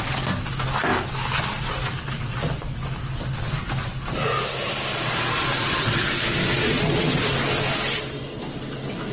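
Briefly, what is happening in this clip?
A plastic dish brush handled at a ceramic washbasin with scrapes and clicks.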